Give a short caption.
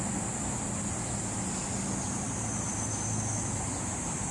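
Steady outdoor ambience: a rumble of wind on the microphone mixed with distant road traffic, under a steady high-pitched whine.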